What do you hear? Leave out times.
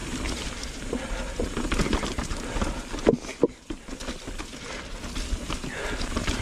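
Mountain bike rolling along a trail covered in dry fallen leaves: the tyres crackle through the leaves over dirt and rock, with frequent knocks and rattles from the bike over bumps and a steady low rumble.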